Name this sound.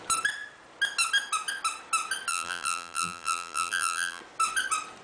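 squeaky toy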